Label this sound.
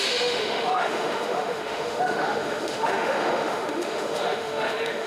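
clap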